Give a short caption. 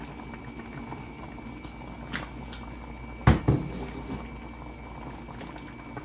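Pork ribs in green salsa bubbling at a simmer in a frying pan, with several sharp knocks and clinks as metal tongs stir the pan.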